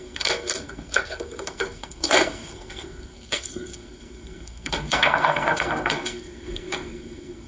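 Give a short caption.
Small parts and tools being handled on a bench.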